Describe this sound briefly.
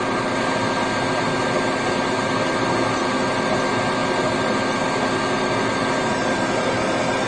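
Steady fan hum and hiss with a faint constant whine, unchanging throughout.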